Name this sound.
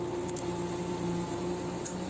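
engine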